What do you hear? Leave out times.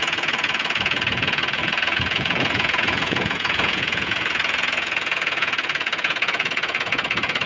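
Sonalika DI 740 III tractor's diesel engine running with a loud, steady clatter.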